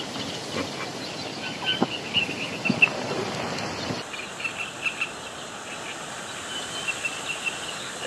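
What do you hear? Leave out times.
Small birds chirping in short repeated phrases over a steady open-air hiss.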